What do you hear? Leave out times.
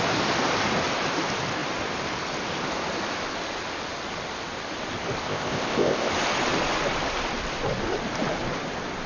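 Sea waves breaking and washing up over a shore of rounded stones.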